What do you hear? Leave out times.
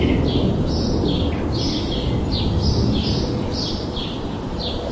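Small birds chirping.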